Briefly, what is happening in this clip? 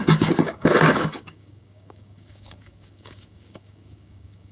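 Handling noises of foil-wrapped chocolate eggs being picked up and set down on a wooden desk: quick rustles, clicks and knocks.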